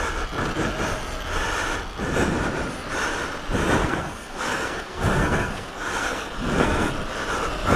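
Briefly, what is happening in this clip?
Electric off-road motorbike ridden hard on a dirt track.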